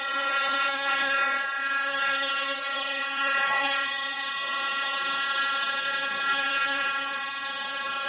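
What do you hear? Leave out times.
Train horn held in one long, continuous, steady blast at an unchanging pitch, rich in overtones, as the train runs slowly at street level.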